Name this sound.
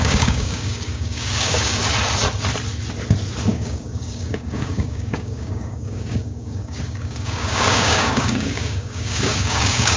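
sponge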